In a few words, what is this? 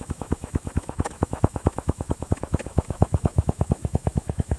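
touchscreen stylus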